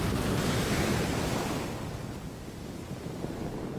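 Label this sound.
ocean waves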